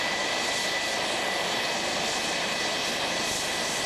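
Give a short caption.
F-4 Phantom's twin J79 turbojets running at taxi power.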